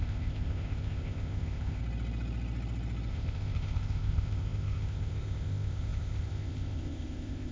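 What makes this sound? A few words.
diesel compressor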